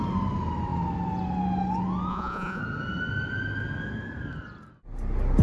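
Police car siren in wail mode: a slow falling sweep, then a slow rise back up, fading and cutting off about four and a half seconds in.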